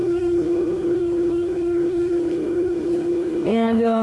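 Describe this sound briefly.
A steady, constant hum on a single pitch that does not waver.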